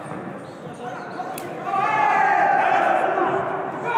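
Kickboxing strikes landing in the ring: a sharp smack about one and a half seconds in, with duller thuds around it. Right after the smack, loud shouting from voices around the ring.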